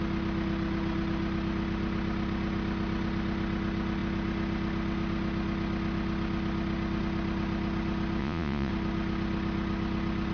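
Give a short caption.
An engine idling steadily.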